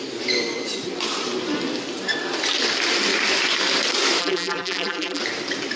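Badminton rally in a hall: sharp racket strikes on the shuttlecock and short squeaks of shoes on the court mat. Crowd noise swells in the middle.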